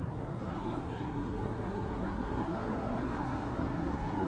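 Yamaha Sniper 150 motorcycle on the move: its engine running steadily at road speed, mixed with loud wind rush over the helmet-mounted camera's microphone.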